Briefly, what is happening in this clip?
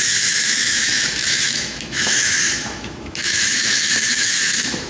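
A remote-control toy cockroach's small electric motor and gears whirring with a thin, hissy buzz as it is driven across a tile floor, in stop-start runs.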